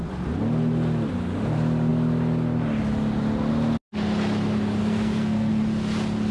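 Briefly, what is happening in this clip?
Sea-Doo Fish Pro personal watercraft's engine running on open sea with wind on the microphone and water rushing.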